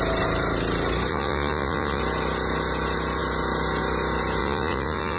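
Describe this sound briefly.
Small gas engine of a 25-ton hydraulic log splitter running steadily while the ram splits an oak log.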